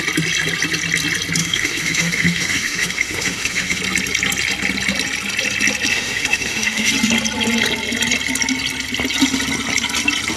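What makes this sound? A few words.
water filling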